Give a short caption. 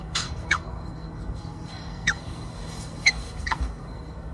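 About eight short, high squeaky chirps from an animal, each sliding quickly down in pitch, at irregular intervals over a low steady background hum.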